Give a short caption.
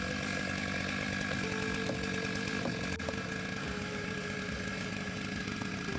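Two-stroke chainsaw running steadily, with a few sharp knocks from a mattock chopping into the dirt under a log.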